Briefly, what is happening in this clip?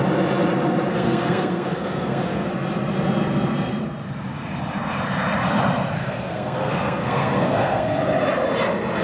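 Turbofan engines of jet airliners climbing out overhead after takeoff, a steady engine sound with many whining tones: a Boeing 737 first.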